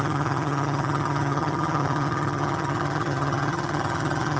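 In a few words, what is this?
boat engine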